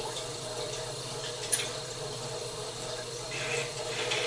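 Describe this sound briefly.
A slow-speed wet whetstone grinder runs with its motor and drive humming steadily.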